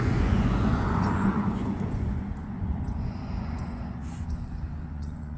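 A car passing on the street, its noise swelling in the first second or two and then fading, over a steady low rumble.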